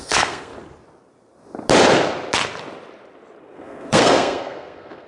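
Blackboxx Vogelschreck ground-to-air salutes (bird-scarer type) firing: four sharp bangs, the two loudest about two and four seconds in, each with a short echoing tail.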